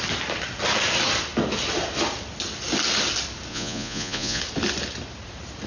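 Soft rustling and crinkling of gift packaging and snack wrappers being handled, in several short bouts.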